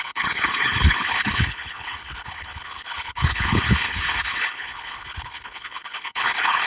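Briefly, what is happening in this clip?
P-SB7 spirit box sweeping through radio static.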